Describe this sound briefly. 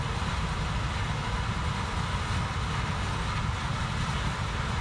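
The engine of heavy farm machinery runs steadily under load with a dense, even noise.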